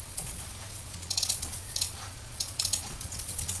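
Computer keyboard being typed on: faint, irregular groups of quick key clicks as a name is entered.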